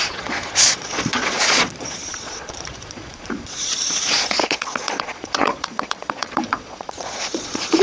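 A few soft splashy noises, then a fly reel's ratchet clicking rapidly for about two seconds, roughly six clicks a second, as line is wound in on a big hooked fish.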